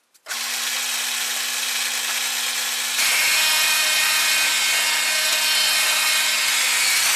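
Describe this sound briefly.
Hand tin snips cutting notches in galvanized sheet metal: a string of sharp, separate snips.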